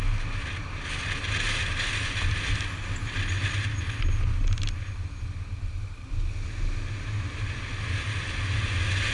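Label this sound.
car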